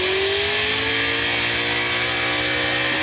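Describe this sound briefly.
Pickup truck's engine at full throttle under heavy load while pulling a weight-transfer sled.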